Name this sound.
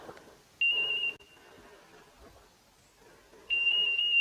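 beeper collar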